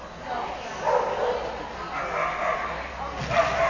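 A dog barking a few times, over people's voices.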